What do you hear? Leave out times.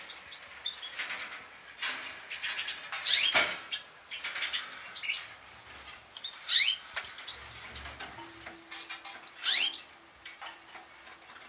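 Caged European goldfinches and canaries calling.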